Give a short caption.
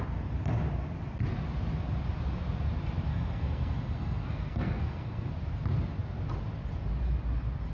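A basketball bouncing on a hard outdoor court.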